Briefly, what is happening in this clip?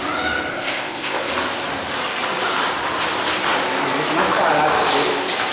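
Indistinct voices talking quietly in a large, echoing hall, with no clear kicks or impacts.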